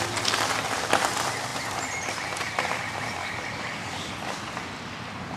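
Electric bike's tyres crunching over loose gravel, a crackle of small stones that fades steadily as the bike rides away.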